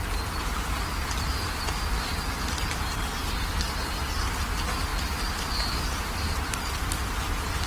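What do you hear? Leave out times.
Steady background hiss over a low hum.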